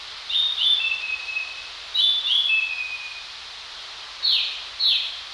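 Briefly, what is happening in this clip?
A songbird singing short phrases, each a quick run of two to five repeated high notes, with brief pauses between phrases. Underneath is a steady hiss of distant road traffic.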